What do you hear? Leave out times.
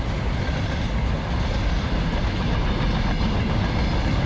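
Freight wagons of a passing freight train rolling by at speed, a steady rumble with the wheels clattering over the rail joints.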